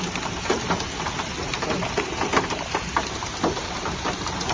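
Rain pattering on a car with scattered sharp ticks, heard from inside the moving car, over a low steady hum from the car itself.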